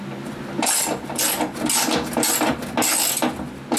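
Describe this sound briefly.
Hand ratchet clicking in short, irregular bursts as bolts are worked out of a steel tractor seat pan, with pauses between the runs of strokes.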